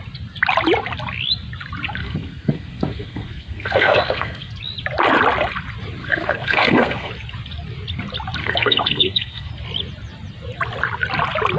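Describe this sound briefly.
Water splashing and dribbling off a shrimp net as it is hauled through shallow, muddy river water, in uneven bursts with quiet gaps between.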